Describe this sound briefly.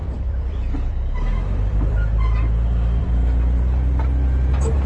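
Semi tractor's diesel engine running steadily under load while an end-dump trailer spreads gravel from its tailgate.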